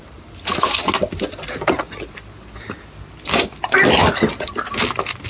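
Garden hose spray nozzle hissing in short bursts, with a dog snapping and biting at the water and splashing. The loudest burst comes about four seconds in, as the dog leaps at the spray.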